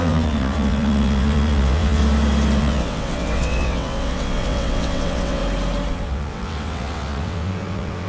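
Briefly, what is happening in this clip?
CAT 930G wheel loader's diesel engine running, its revs rising and falling as the machine drives, turns and raises its bucket.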